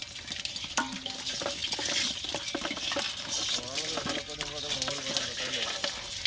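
Live crabs scrabbling among snails and small fish in a basin, with a hand sorting through the catch: a steady crackle of many small clicks and scrapes.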